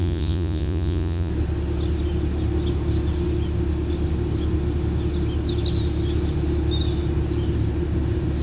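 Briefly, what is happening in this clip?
Small birds chirping now and then over a steady low rumble of background traffic and wind.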